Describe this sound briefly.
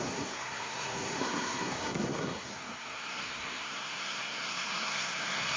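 Belarus MTZ 1221 tractor's diesel engine running loud and steady as it works with a Monosem NG3+ vacuum corn planter.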